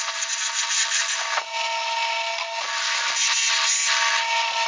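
Bench drill press running, its bit boring into wood, a steady motor whine under the hiss of cutting that grows louder a little past the middle.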